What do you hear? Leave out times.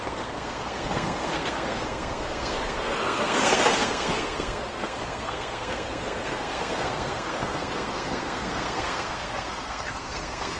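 Wind buffeting the microphone over small sea waves washing against shoreline rocks.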